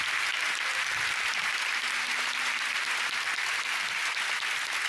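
Steady applause from many people clapping together.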